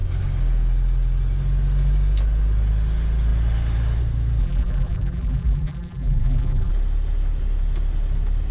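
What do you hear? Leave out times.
Plow truck's engine heard from inside the cab.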